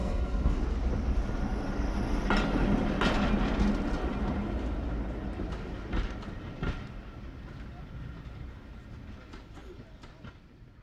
Whistle, steam and wheels, Toddington Station, Gloucestershire, UK - Steam Train
On the Gloucestershire and Warwickshire Railway at Toddington a steam train leaves. Voices, whistle, engine and bogies from close up. MixPre 3 with 2 x Beyer Lavaliers + Rode NTG3.